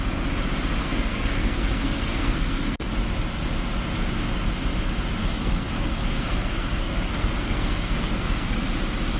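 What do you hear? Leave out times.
Steady engine drone and road noise of a roadways bus under way, heard from inside the cabin near the front.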